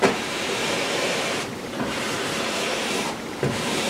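A flat 1-inch oil-painting brush dragged across the canvas: faint scratchy strokes, each about a second and a half long, with short breaks between them.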